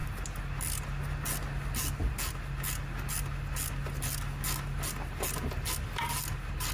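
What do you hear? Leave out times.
3/8-drive ratchet clicking in short irregular strokes while loosening an engine mount stud.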